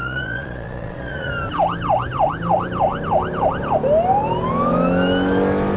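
Police car siren sounding: a slow wail falling in pitch, switching about one and a half seconds in to a fast yelp of about three and a half sweeps a second, then back to a slow rising wail about three and a half seconds in.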